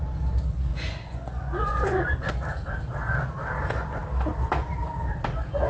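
Young chickens clucking and giving short calls as they feed, with a few sharp taps of beaks pecking, over a steady low rumble.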